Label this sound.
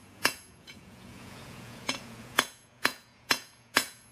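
hammer on anvil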